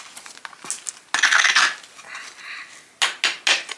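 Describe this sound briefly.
Basalt being knapped with a stone: several sharp stone-on-stone strikes and clinks of flakes coming off, with a couple of longer rough rasping stretches between them.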